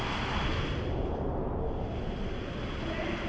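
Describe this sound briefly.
Steady rushing-water din of an indoor water park hall, with faint echoing voices mixed in.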